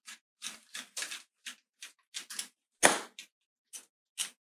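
A long screw being turned out of a Fibaro Walli Outlet's cover frame with a screwdriver: short clicking scrapes, about two or three a second, with a louder knock about three seconds in.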